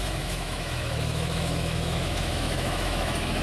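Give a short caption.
Farm tractor's diesel engine running steadily as it hauls a trailer loaded with soil over rough dirt.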